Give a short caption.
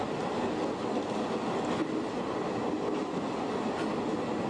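Shin-Keisei 100-series electric train with nose-suspended traction motors running at speed, a steady motor-and-wheel drone with occasional clicks from rail joints.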